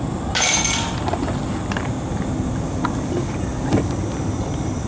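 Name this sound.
basket chains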